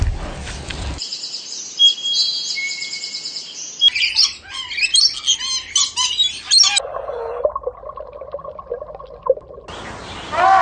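A string of spliced animal sound clips. A low rumble opens it. From about a second in come high chirps and tweets, then a quick run of sweeping chirps. A lower, steadier call follows, and a few rising-and-falling cries come near the end.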